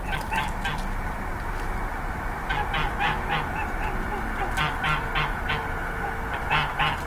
Geese eating midnight snack, train passing, Zoom H4n Pro
Vlaanderen, België - Belgique - Belgien, 27 May 2020